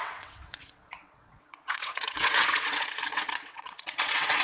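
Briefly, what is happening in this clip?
Crinkling and rustling in irregular bursts, close to the microphone.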